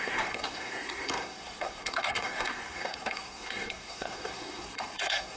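Irregular light clicks and rustling as a wire is handled and pushed up through a hole among the wiring under a pinball playfield, with a sharper cluster of clicks about five seconds in.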